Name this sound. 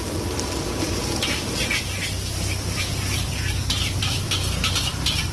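wok frying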